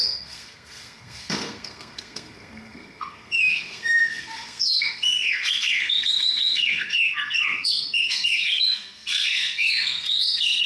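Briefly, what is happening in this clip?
Chopi blackbirds (pássaro-preto) singing.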